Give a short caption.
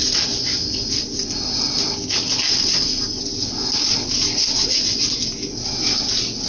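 Chef's knife cutting through a pineapple on a plastic cutting board: a run of short, irregular slicing sounds and taps of the blade against the board.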